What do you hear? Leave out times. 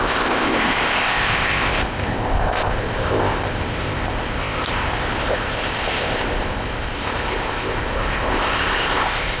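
Small waves washing up onto a shelly beach, each wash swelling and fading away, with wind rumbling on the microphone.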